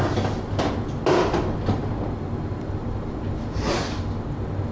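A sharp knock on the microphone about a second in as it is bumped, with a softer rustle of handling a few seconds later.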